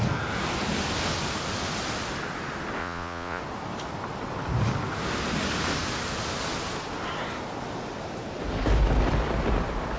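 Stormy lake soundscape: wind and waves breaking in two big swells, then a heavy low rumble near the end.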